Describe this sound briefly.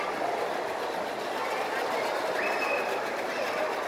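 Steady babble of many voices from a crowd, mixed with the whirr of battery-powered toy trains running along plastic track.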